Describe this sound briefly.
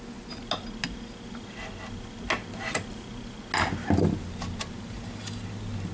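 Screwdriver tip clicking and scraping against the metal chassis, brake drum and pulleys inside a Teac A-4010S reel-to-reel deck while a drive belt is fished into place. The clicks come irregularly.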